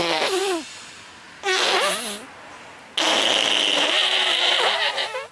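A boy laughing hard in three bursts, the last one long and the loudest, starting about three seconds in.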